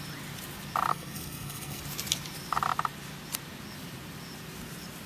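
Two short rattling animal calls, one about half a second in and a longer one about two and a half seconds in, over a steady low outdoor hum.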